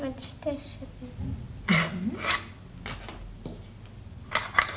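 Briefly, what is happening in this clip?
Montessori golden bead bars and wooden number tiles handled on a table: scattered clicks and knocks as tiles are slid into the wooden Seguin board and bead bars are laid down.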